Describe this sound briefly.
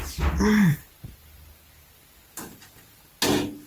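Hands handling a bare steel computer case and its small metal parts: scattered sharp clicks and knocks.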